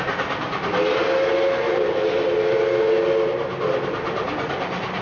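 An approaching train's locomotive sounds one long warning blast of several tones together, lasting about three seconds and starting about half a second in, over the steady rumble of the train.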